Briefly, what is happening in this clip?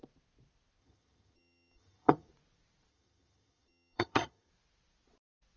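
Foley recordings of small objects being set down or dropped on a wooden surface: five separate short impacts with silence between.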